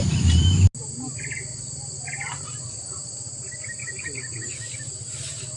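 A steady, high-pitched insect drone of crickets or similar insects, with a few short bird chirps scattered through it. It cuts in abruptly about a second in, after a brief louder noise.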